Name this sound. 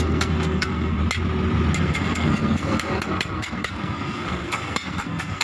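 hammer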